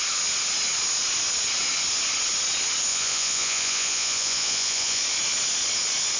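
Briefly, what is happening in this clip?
Machinery running steadily, a loud, even hiss with no rhythm, strongest in the high range. Faint voices come through now and then.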